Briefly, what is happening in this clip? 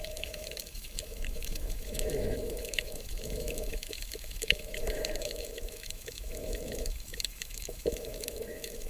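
Muffled underwater water noise, sloshing and bubbling in uneven surges, with a few sharp clicks.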